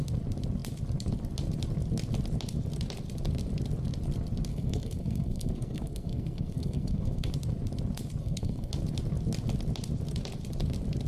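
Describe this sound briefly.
Steady low rumbling noise dotted with frequent sharp crackles and pops, like a crackling-fire background track.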